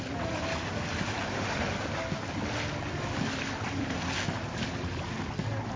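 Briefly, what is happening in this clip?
Wind noise on the microphone over a crowd's indistinct voices, with water splashing.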